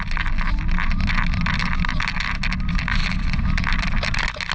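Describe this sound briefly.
Loud, steady low rumble laced with constant crackling and scraping, from a low-mounted camera jolting and rubbing on its mount as it moves along a paved sidewalk. The rumble briefly drops out a few times.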